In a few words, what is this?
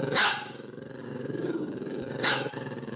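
dog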